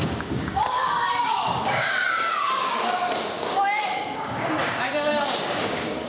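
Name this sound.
table tennis ball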